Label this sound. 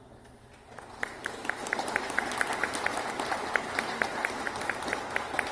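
applause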